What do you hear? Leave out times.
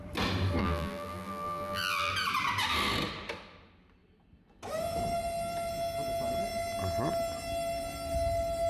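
Stöcklin EFI electric stacker forklift at work: a steady motor whine.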